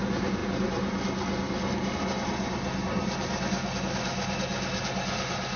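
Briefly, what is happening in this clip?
Diesel freight locomotive air horn sounding several blasts with several tones at once.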